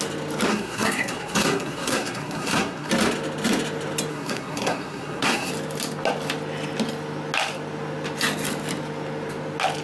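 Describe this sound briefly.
Kitchen knife chopping a block of curry roux on a plastic cutting board.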